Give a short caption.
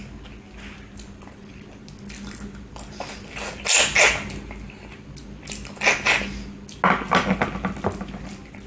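Close-miked mouth sounds of someone eating rice and goat trotter curry by hand: soft chewing, wet lip smacks and clicks.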